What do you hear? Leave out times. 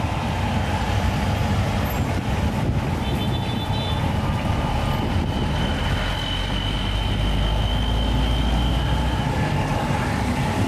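Busy street noise dominated by motor traffic running steadily.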